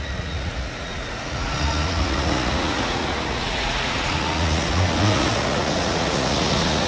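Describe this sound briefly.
Road traffic passing on a wet road.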